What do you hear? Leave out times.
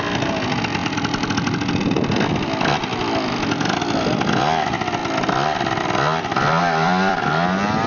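Two-stroke engine of a Yamaha Aerox scooter with a Malossi Sport 70cc cylinder kit, freshly fine-tuned at the carburettor, revving up and down repeatedly.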